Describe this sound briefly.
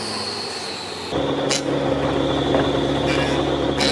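A table saw rips through a rough-sawn wooden slab.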